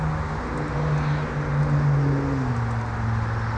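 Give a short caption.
A motor vehicle driving by unseen: a low engine hum that drops in pitch in a few steps.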